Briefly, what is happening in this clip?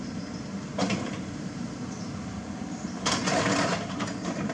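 Komatsu mini excavator's diesel engine running steadily while its bucket scrapes and digs through broken rock and soil, rocks clattering in several short bursts.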